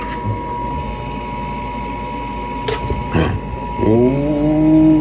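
A cat pawing and scratching at a carpeted stair: two short scratches a little past the middle, over a steady high hum. A person's drawn-out low hum follows near the end.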